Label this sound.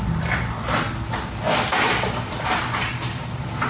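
knocks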